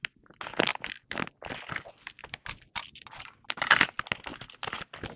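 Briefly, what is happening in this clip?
Clear plastic bag of hard plastic baby rattles being handled: crinkling plastic with many irregular clicks and knocks of the toys against each other.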